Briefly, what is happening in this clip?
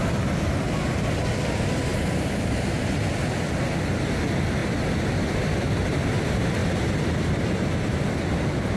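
Sea surf washing over a rocky lava shore, heard as a steady rush, with wind rumbling heavily on the microphone.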